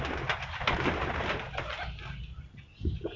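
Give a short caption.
Domestic pigeons cooing in a loft.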